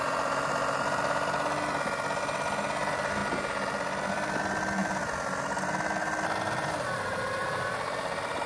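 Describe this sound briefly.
Motor of a 3D-printed mini snow blower on a radio-controlled snowcat running steadily, a whine whose pitch dips briefly a few times as it throws snow.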